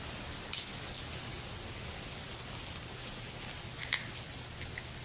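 A few sharp, high-pitched clicks and crackles from the thin, torn metal jacket of a zinc-carbon battery cell being bent and handled, over a steady hiss. The loudest click comes about half a second in, with a small cluster about three and a half seconds in.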